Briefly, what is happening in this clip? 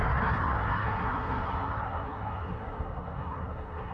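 Wind rushing over a bicycle-mounted camera's microphone while riding, with road noise.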